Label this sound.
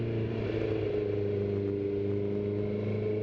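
motorcycle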